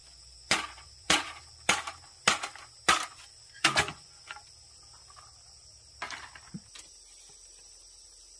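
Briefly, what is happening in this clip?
Sharp knocks of bamboo being worked by hand.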